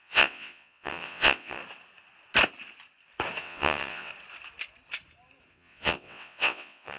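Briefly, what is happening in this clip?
Glock 17 9mm pistol firing a competition stage.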